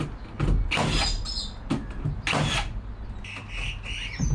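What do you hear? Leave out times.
HiKOKI 36V cordless metal connector nailer (NR3665DA) firing 65 mm nails through steel hurricane-tie brackets into timber.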